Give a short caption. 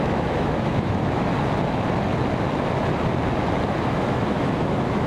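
Steady rush of air past a glider in flight, with wind buffeting the microphone.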